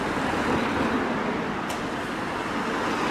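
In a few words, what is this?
siren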